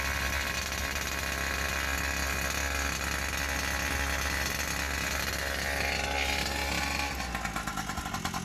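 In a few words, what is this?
RC truck engine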